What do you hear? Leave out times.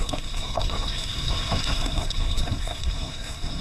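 Engine of a two-wheel-drive off-road motorcycle running during a ride, with uneven low rumbling throughout.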